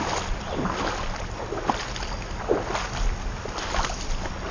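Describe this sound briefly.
Steady rush of shallow river water running over rocks.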